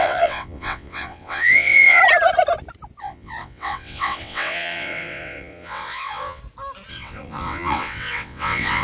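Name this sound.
turkey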